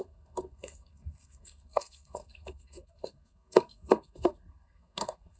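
Precision 1.5 mm Phillips screwdriver turning tiny screws out of a smartphone's frame: a run of soft, irregular clicks and scrapes of the bit in the screw heads, the loudest few about four seconds in.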